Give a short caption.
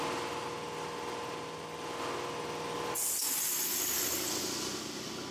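Benchtop pneumatic coax compression crimping press running on shop air.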